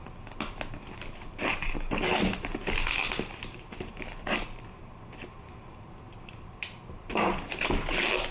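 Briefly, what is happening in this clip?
Stiff paperboard mailing envelope being slit with a folding pocket knife and torn open by hand: uneven bursts of crinkling and ripping with sharp crackles.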